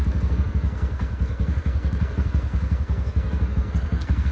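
TVS Ntorq 125 scooter's single-cylinder engine idling steadily, with a few faint metallic clicks from a T-wrench working on the battery terminal.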